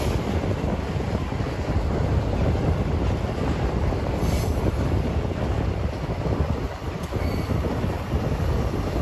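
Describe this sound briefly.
Freight train rolling past: a steady heavy rumble of wagons on the rails with a few sharp clicks.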